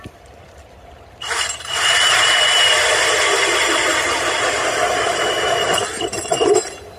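Cordless drill spinning an ice auger through lake ice. It starts about one and a half seconds in and grinds steadily with a thin, high motor whine. Near the end it runs in a few short spurts.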